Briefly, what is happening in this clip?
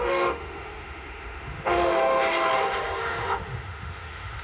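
Train horn sounding a short blast.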